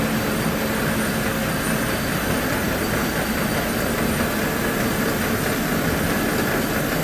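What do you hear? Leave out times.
Müller Martini Acoro A5 perfect binder running.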